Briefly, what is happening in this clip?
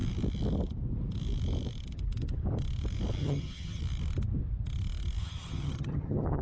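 Baitcasting reel working under the load of a big fish on the line, its mechanism clicking in stretches that break off and start again several times. Steady wind and sea noise sit underneath.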